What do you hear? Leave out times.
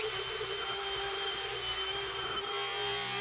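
Cordless drill spinning a wire wheel brush against a rusted steel engine valve spring held in a vise, scrubbing off surface rust. The drill starts abruptly, runs with a steady high whine over the scratch of the wire bristles.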